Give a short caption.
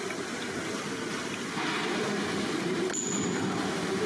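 Indistinct voices of people talking, over a steady background noise.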